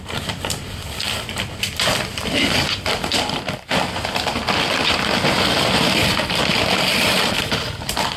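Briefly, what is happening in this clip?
Labrador tearing and crumpling paper gift wrapping with its mouth and paws: paper crinkling and crackling in irregular bursts.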